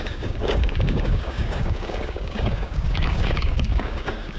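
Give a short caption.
Kross Esker 6.0 gravel bike riding over a bumpy grass track: a steady low rumble with irregular knocks and rattles as the bike jolts over the bumps.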